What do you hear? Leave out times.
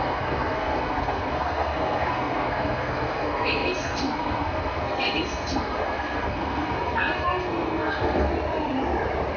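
5300 series electric train running through a subway tunnel, heard from inside the front car: a steady rumble of wheels and running gear with a faint steady whine.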